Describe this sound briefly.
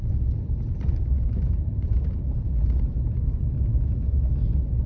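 Car driving slowly on a rough road, heard from inside the cabin as a steady low rumble of engine and tyres, with faint scattered clicks.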